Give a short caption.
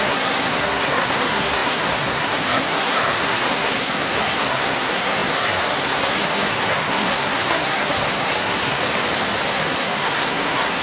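Water pouring over a low concrete weir into churning white water below: a steady, even rush.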